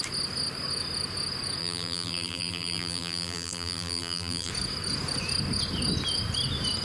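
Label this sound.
cricket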